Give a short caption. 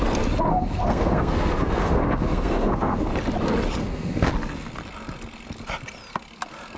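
Wind buffeting the camera microphone over the rumble of mountain bike tyres on a dirt trail during a fast descent.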